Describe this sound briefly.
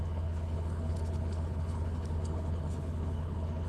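A steady low mechanical drone, like an engine running at idle, with a few faint steady higher tones over it and no change in level.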